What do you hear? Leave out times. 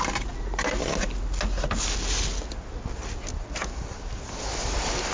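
Gloved hands handling plastic engine-bay parts and wiring.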